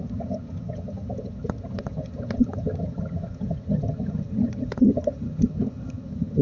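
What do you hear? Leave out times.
Muffled underwater sound through an action camera's waterproof housing on a breath-hold dive.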